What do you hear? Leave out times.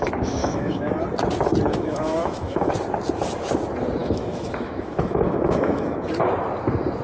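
Scattered sharp bangs of New Year's celebration going off around the neighbourhood, a few of them louder than the rest.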